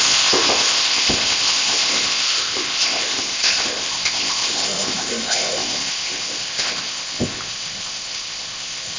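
Chunks of daikon radish, carrot and straw mushroom sizzling in hot oil in an aluminium pot, stirred with wooden chopsticks that click sharply against the pot several times in the middle of the stretch. The stirring stops near the end while the sizzling carries on a little quieter.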